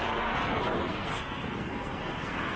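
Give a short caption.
Road traffic passing on a busy street.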